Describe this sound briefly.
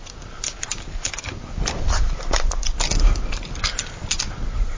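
Scattered light clinks and clicks of a portable awning's metal poles and fittings as the awning is raised and set up.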